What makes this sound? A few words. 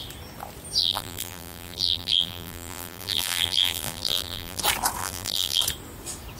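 bird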